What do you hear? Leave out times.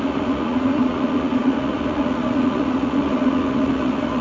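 Small lampworking bench torch burning: a steady, unchanging rush of flame noise with a strong low hum.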